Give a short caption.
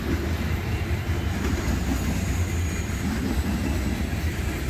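Freight train of tank cars, boxcars and autoracks rolling past at speed: a steady, heavy rumble of steel wheels on the rails, with a few sharp clanks.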